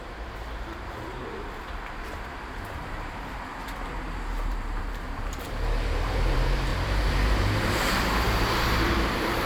Ascolto il tuo cuore, città. I listen to your heart, city. **Several chapters SCROLL DOWN for all recordings ** - Evening walking without rain in the time of COVID19 Soundwalk
"Evening walking without rain in the time of COVID19" Soundwalk
Chapter LII of Ascolto il tuo cuore, città. I listen to your heart, city
Tuesday April 21th 2020. San Salvario district Turin, walking to Corso Vittorio Emanuele II and back, forty two days after emergency disposition due to the epidemic of COVID19.
Start at 7:22 p.m. end at 4:43 p.m. duration of recording 28’00”
The entire path is associated with a synchronized GPS track recorded in the (kmz, kml, gpx) files downloadable here:
Piemonte, Italia, 21 April 2020, ~19:00